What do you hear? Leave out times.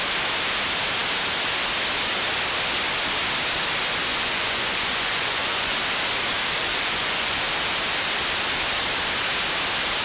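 Loud, steady static hiss with no tones or changes: the empty audio channel of an analog FPV video receiver.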